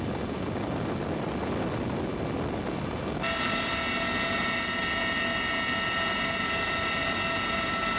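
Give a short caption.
Sikorsky CH-53E Super Stallion helicopter heard from inside its cabin in flight: a loud, steady rush of its three turbine engines and rotors, with steady high whines on top. The tone changes abruptly a few times.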